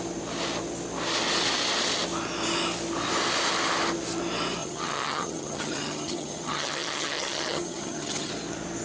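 Several soft puffs of breath blown by mouth at close range onto wet acrylic paint on a canvas, pushing a white area of paint out over the colours to open up a bloom. Each puff lasts under about a second and they come with pauses between them. A faint steady hum runs underneath.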